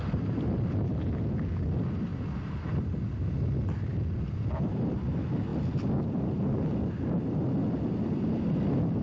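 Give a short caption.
Wind buffeting a camcorder's microphone.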